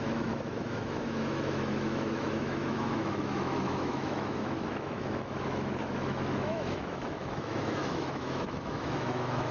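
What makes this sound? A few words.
lawn tractor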